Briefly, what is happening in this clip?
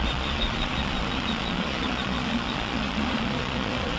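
OO gauge model freight train running along the layout.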